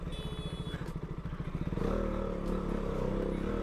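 Motorcycle engine running on the move, a rapid steady pulsing at first, then louder with a clearer engine note from about halfway through as the bike picks up.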